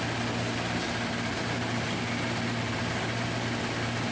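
Steady low mechanical hum with a faint even hiss underneath: room tone.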